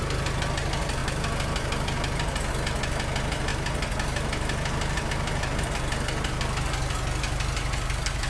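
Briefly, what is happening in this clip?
Farmall H tractor's four-cylinder engine idling with a steady, regular knock.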